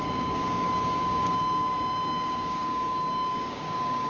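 Steady whir of a running machine with a constant high-pitched whine.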